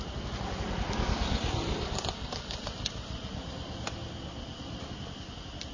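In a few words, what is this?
insects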